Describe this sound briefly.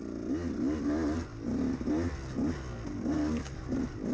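A 2013 KTM 200 XC-W's two-stroke single-cylinder engine revving up and dropping back over and over under short throttle bursts as the bike is ridden over rough ground.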